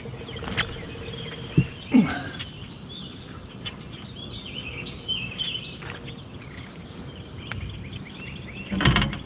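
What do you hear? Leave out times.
Small birds chirping and singing continuously over a steady outdoor background. A few short knocks of handling in the boat break in.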